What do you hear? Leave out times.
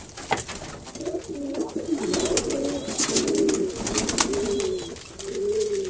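A flock of domestic pigeons cooing together in overlapping, warbling calls, with many small clicks and taps as they crowd and feed at a wooden tray.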